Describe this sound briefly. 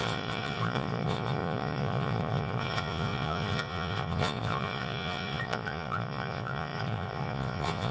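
Steady, loud street traffic and road noise heard while cycling through a city.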